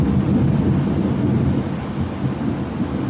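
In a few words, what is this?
thunder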